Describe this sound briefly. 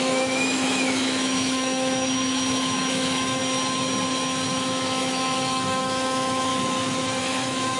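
CNC router spindle running with a steady whine while its bit carves a relief into a solid-wood door panel, the cutting adding a hiss.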